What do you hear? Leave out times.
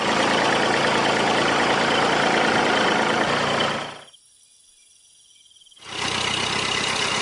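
A motor running steadily with an engine-like sound.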